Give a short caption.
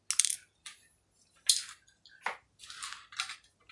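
Small plastic toy-building pieces clicking and scraping as they are fitted together by hand.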